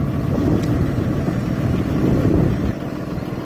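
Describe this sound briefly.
A group of men's voices.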